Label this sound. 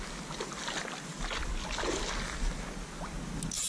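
fishing reel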